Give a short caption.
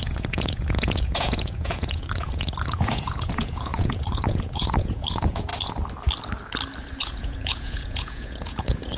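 ASMR mouth sounds close into a condenser microphone: a dense run of wet lip and tongue clicks and smacks.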